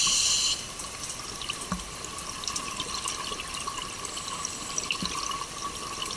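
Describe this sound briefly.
Underwater scuba breathing.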